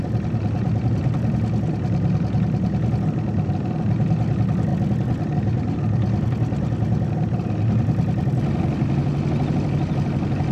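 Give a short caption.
Small boat outboard motor running steadily at low throttle, pushing an aluminium jon boat slowly along.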